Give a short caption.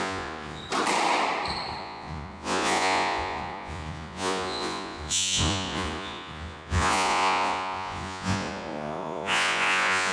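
Squash ball hit back and forth on a glass-backed court.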